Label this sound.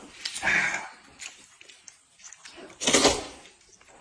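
noodle slurping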